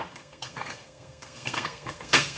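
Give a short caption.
Hydraulic floor jack being pumped by its long handle, its strokes giving a steady run of metallic clicks and clunks as it lifts the truck on its frame.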